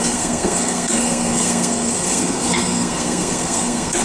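A metal spoon stirs and scrapes onion and grated coconut roasting in a frying pan, with sharp clinks against the pan about a second in, near three seconds and near the end. A faint steady hum runs underneath.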